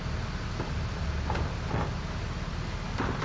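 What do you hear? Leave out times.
Freightliner M2 garbage truck's engine idling steadily at the rear of its McNeilus rear-load body while trash is dumped into the hopper by hand.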